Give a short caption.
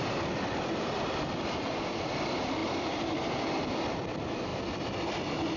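JR Freight EF210 electric locomotive and a long train of container wagons passing close at speed: a loud, steady rolling rumble of steel wheels on rail with clickety-clack from the rail joints.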